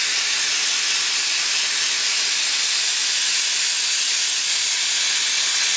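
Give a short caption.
Compressed-air spray gun spraying contact cement onto the back of a vinyl car-roof covering.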